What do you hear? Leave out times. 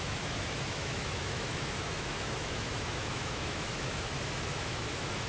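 Waterfall pouring over a concrete dam spillway.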